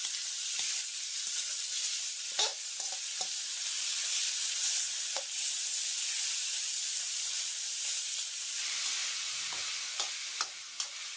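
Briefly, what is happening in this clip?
Food sizzling as it fries in a pan, with the steady hiss of hot oil and scattered clicks and knocks of a utensil stirring against the pan.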